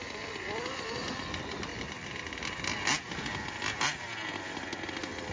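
Small two-stroke engines of gas-powered 1/5-scale RC cars running and revving, pitch rising and falling. Two short sharp noises stand out, about two and a half and three and a half seconds in.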